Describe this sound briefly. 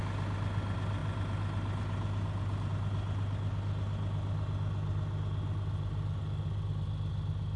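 2001 Pierce Dash pumper fire engine's diesel engine idling with a steady, unchanging low hum.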